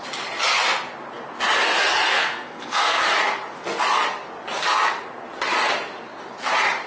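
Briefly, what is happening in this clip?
Notched trowel spreading parquet adhesive over a bare subfloor.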